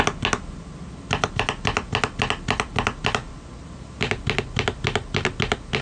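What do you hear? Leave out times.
Linear mechanical keyboard switches (Akko and MonsGeek switches with clear housings, mounted under keycaps in a full keyboard) being typed in short runs of rapid keystrokes.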